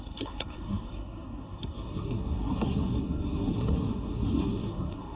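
Small fishing boat on the water: uneven sloshing and knocking of water and gear against the hull, louder in the middle stretch, with a sharp click about half a second in.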